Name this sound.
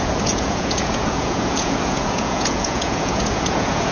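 snowfall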